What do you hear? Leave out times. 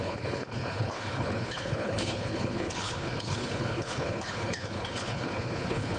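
Metal spatula clanking and scraping against a steel wok as vegetables are stir-fried over a high gas flame, with a steady loud hiss of sizzling underneath.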